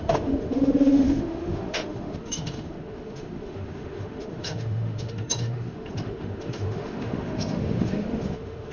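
Metal parts and tools being handled at a hydraulic shop press during a wheel bearing job: a handful of sharp metallic clinks and knocks scattered over a steady background hum, with a short louder scrape about half a second in.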